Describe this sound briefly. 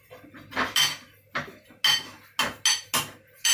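A spoon knocking against a ceramic bowl while stirring a minced pork mixture.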